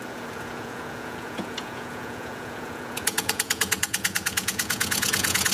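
Wood lathe running at 550 RPM with a steady motor hum. About two and a half seconds in, a bowl gouge starts cutting the spinning juniper blank, and a fast, even knocking sets in, about nine knocks a second and growing louder. The cut sounds kind of hollow from all the cracks in the wood.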